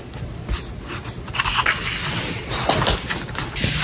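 Pages of a large photobook being handled and turned: faint paper rustling with a few light ticks, the loudest pair about three seconds in, and a brushing swish near the end.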